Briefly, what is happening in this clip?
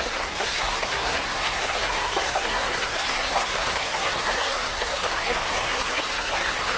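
River water flowing steadily, an even babble of small gurgles and splashes with no pauses.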